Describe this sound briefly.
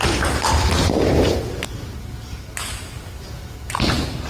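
Table tennis rallies.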